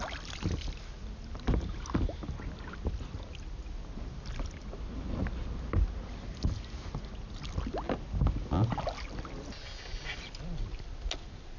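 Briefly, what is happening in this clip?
Irregular knocks, bumps and clicks from fishing gear being handled in a small boat.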